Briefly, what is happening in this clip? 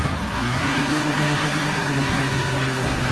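Heavy diesel dump truck engine revving.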